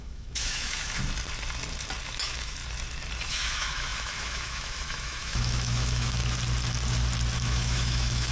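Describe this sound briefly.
Floured pieces of bluefish sizzling as they are laid one after another into hot grapeseed oil in a stainless steel skillet.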